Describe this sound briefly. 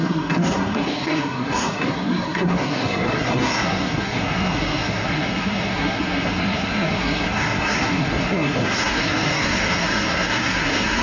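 INDEX ABC CNC lathe running.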